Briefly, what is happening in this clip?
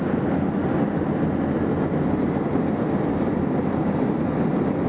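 Steady cabin noise of a Boeing 737-800 in flight, heard from a window seat: the CFM56-7B turbofan engines and the airflow over the fuselage make an even, low rush that holds the same level throughout.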